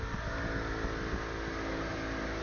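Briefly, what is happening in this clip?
Suzuki DT65 two-stroke outboard motor running steadily at speed, with the rush of water churning in the wake behind the hull.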